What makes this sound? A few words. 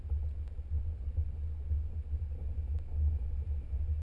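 jeep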